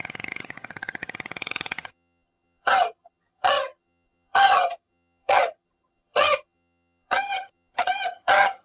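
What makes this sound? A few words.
waterfowl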